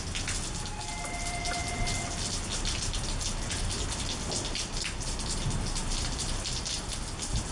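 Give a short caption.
Steady rain falling, with a low rumble from the train underneath.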